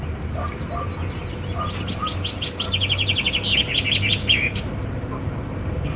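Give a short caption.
A songbird sings one fast trilled phrase of high notes that speeds up and ends with a short flourish.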